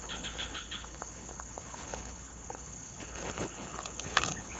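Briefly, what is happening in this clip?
Scattered clicks and rustles of hands tying and handling a woven bubu fish trap.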